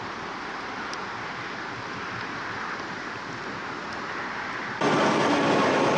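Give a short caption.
A steady hiss of wind and water while the 1945 GMC DUKW amphibious truck moves across the water.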